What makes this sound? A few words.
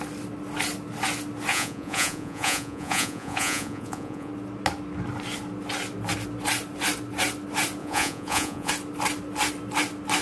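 steel wool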